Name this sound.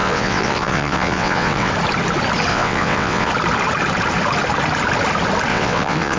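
stream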